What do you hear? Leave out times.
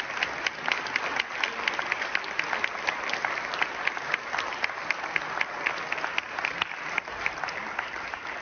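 Audience applauding.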